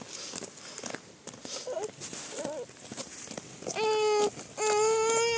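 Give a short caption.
Footsteps on a dry, stony dirt track.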